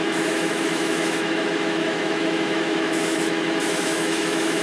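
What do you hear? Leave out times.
Air spray gun hissing as paint is sprayed onto a truck rear axle, over the steady rush of a paint booth's ventilation fans. The spray hiss stops and starts several times as the trigger is let off.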